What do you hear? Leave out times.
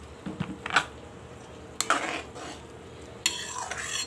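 A perforated metal skimmer spoon stirring and scraping against the side of a metal wok full of wet, simmering greens. The strokes come in bouts.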